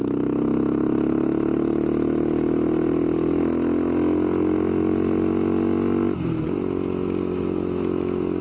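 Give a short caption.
Honda 400EX ATV's single-cylinder four-stroke engine running under way.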